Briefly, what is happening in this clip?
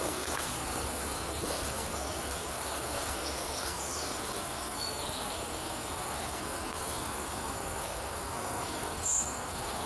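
Steady high-pitched trilling of insects in summer bush.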